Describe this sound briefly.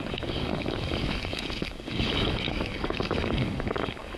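Handling noises over dry leaf litter: crackling rustle and light clicks as a steel camping mug is picked up.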